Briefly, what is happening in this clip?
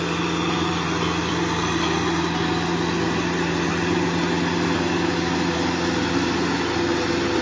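Kubota M6040SU tractor's diesel engine running steadily under load while tilling a flooded, muddy field, growing gradually louder as the tractor comes closer.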